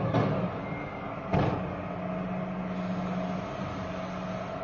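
Bin lorry's diesel engine running steadily, with one sharp knock about one and a half seconds in and a lighter click shortly before it.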